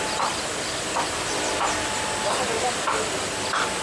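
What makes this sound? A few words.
ticking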